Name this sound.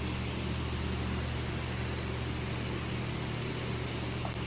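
machine hum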